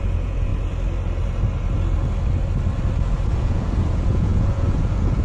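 Diesel engine of a soil-loaded tipper truck running steadily, a continuous low rumble.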